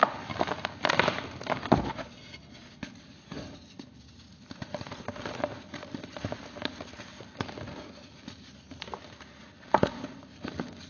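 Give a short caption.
Dried pure cement pieces crunching and crumbling as hands snap and squeeze them.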